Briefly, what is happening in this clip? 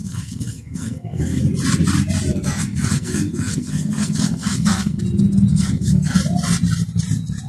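Small bristle brush scrubbing a thin liquid sealer onto rough concrete.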